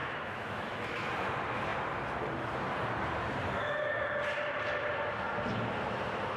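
Ice hockey game sound in an indoor rink: a steady, echoing wash of noise from skating and play on the ice and the spectators, with a brief held tone about halfway through.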